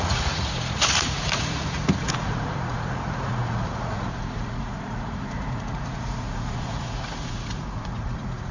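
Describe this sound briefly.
A steady low hum inside a parked car's cabin.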